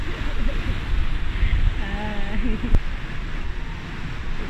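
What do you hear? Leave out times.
Wind buffeting the microphone over a steady hiss.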